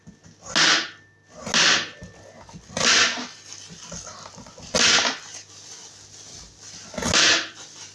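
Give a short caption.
A kitchen knife shaving the rind off a butternut squash.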